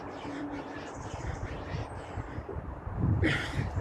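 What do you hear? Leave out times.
Steady outdoor background noise.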